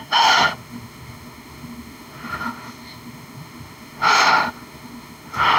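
A woman breathing audibly between sentences: two short breaths or sighs about four seconds apart, and another breath near the end just before she speaks again.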